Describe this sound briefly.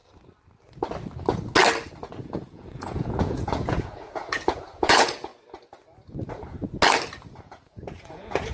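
Handgun shots fired one at a time by a competitor working through a practical-shooting stage.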